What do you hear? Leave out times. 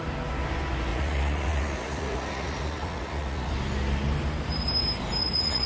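City street traffic.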